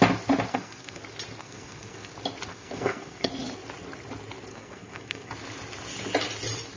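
A spoon stirring a thick, simmering rice and jaggery-milk pudding in a steel pan, with a steady sizzling hiss. The spoon scrapes and knocks against the pan about eight times, the loudest about half a second in and again near the end.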